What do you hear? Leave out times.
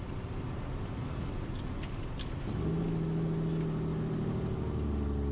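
A 1984 Peterbilt 362 cabover's diesel engine heard from inside the cab, working through a run of gear changes.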